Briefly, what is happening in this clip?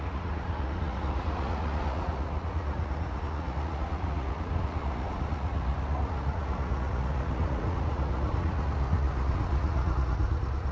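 A motor vehicle engine running steadily over a continuous rushing noise.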